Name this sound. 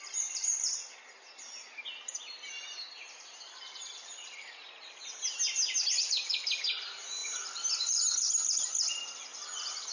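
birds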